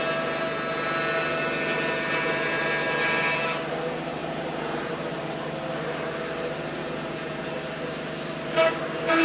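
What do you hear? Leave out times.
CNC router spindle milling a metal plate.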